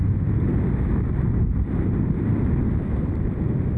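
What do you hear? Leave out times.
Steady rush of wind over a GoPro camera's microphone during a fast ski descent, mixed with the hiss of skis running over packed, groomed snow.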